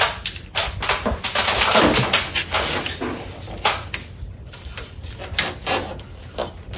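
Irregular clicks and clanks of hand tools working on metal as bolts are tightened, with a louder knock about two seconds in.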